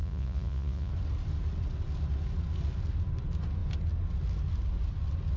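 Car cabin noise while driving on a wet road in heavy rain: a steady low rumble of engine and tyres on the wet road. A faint tick comes about three and a half seconds in.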